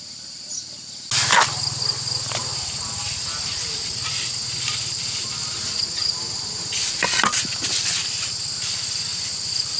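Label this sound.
wood chopping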